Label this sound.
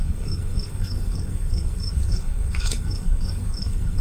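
cricket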